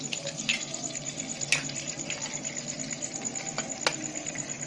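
Eggs frying in hot oil in a kadai: a steady crackling sizzle, broken by a few sharp clicks, the loudest about one and a half seconds in.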